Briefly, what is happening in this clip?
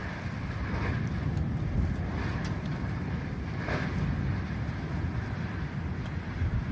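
Storm wind blowing hard, with rain, in a steady noisy rush.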